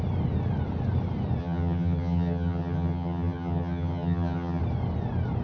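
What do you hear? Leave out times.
Steady low drone of ship diesel engines as a container ship and its tug manoeuvre in to dock.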